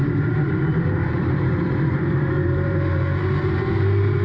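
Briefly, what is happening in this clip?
Race car engine running hard at racing speed, heard from inside the cockpit, its pitch rising and falling again and again as the car laps the oval.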